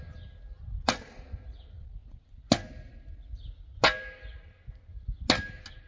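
Metal hoe blade striking stony soil five times, about once every second and a half, each blow a sharp clang with a brief metallic ring.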